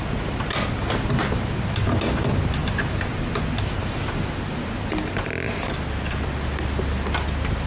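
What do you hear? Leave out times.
Small metal clicks and light knocks from hand work on a dirt bike's rear brake caliper, as the pads and a screwdriver tap against it. They come irregularly.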